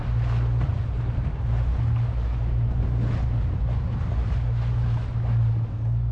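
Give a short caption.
Boat underway: twin outboard motors running steadily with a constant low drone, over water rushing and splashing along the hull and wind buffeting the microphone.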